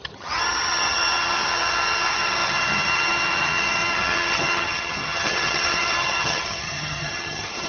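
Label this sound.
electric motor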